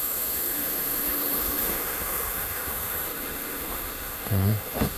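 A steady hiss with a steady low hum under it, and a short sharp knock about five seconds in.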